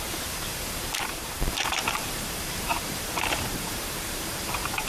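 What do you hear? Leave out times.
Handling noise from a handheld camcorder being turned around in the hand: a few short, sharp clicks and knocks.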